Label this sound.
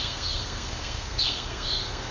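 bird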